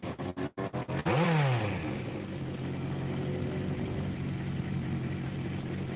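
Classic motorcycle engine blipped on the throttle in quick choppy bursts, then revved once hard with the pitch falling back, then settling into a steady idle.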